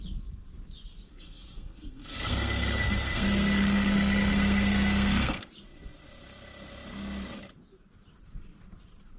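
Sewing machine running: one steady run of about three seconds, then a second, quieter run of about two seconds.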